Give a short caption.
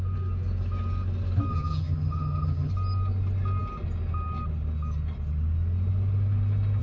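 Heavy diesel earthmoving machinery running hard.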